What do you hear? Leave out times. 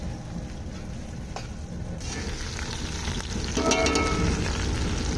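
Fat and meat juices sizzling in a hot pot under a roast lamb leg.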